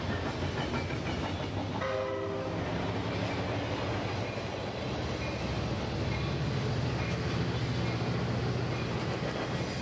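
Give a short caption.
Amtrak F59PHI diesel locomotive and its Pacific Surfliner bilevel cars rolling in along the platform while a double-stack container freight train passes on the next track: steady low diesel rumble and rail noise.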